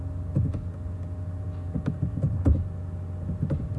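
Computer keyboard keys clicking as a word is typed: irregular keystrokes, a couple near the start and a quicker run in the middle, over a steady low hum.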